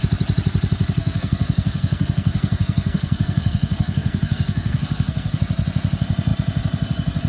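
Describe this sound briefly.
Kawasaki 12.5 HP single-cylinder engine of a Wheel Horse 252H lawn tractor running steadily with an even, fast firing beat.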